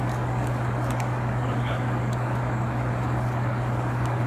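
A steady low hum with a rushing noise under it, unchanging throughout, over a few light clicks as the foil lid and plastic toy pieces of a Kinder Joy egg are handled.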